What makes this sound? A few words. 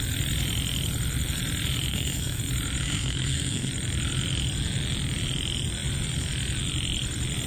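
frog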